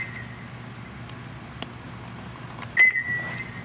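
Aluminum bat striking a baseball about three seconds in: a sharp crack followed by a ringing ping that fades over most of a second. A fainter ring of the same pitch sounds at the very start.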